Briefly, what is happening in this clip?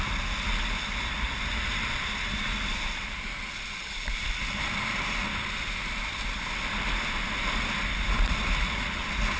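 Wind rushing over a helmet camera's microphone while a wakeboard planes across lake water, its spray hissing as it cuts turns, with a few sharp knocks.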